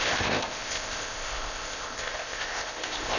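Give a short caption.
Steady rushing wind and water noise aboard a sailboat under spinnaker.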